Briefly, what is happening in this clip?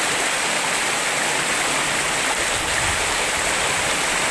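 Shallow rocky stream rushing and splashing steadily over a small cascade between boulders.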